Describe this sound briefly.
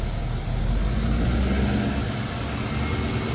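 Ford Power Stroke turbo-diesel V8 of a 2014 F550 running, heard from the open engine bay.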